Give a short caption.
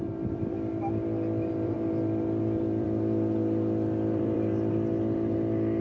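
Outboard motor driving a wooden canoe, running steadily at an even speed.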